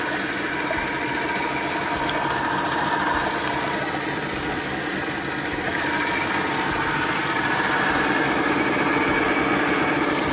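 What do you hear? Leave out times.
Wet bead mill and its feed pump running: a steady electric-motor hum and whir from the machinery, with the level swelling slightly now and then.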